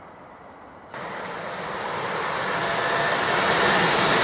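London Northwestern Railway Class 350 Desiro electric multiple unit approaching at speed, a rushing rumble of wheels on rail and air. It jumps up suddenly about a second in, then grows steadily louder as the train nears.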